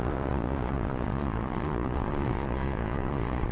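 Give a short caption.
Steady rush of wind and road noise while riding an electric motorcycle.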